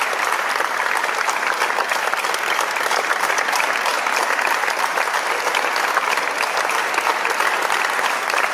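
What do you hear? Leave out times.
Audience applauding steadily, a dense, even clapping from many hands.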